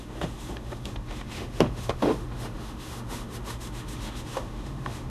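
A long-handled, angled bristle brush scrubbing inside a car's wheel well: a run of short, scratchy strokes, with a few harder ones early and about one and a half seconds in, loosening baked-on burnt tyre rubber. A steady low hum sits underneath.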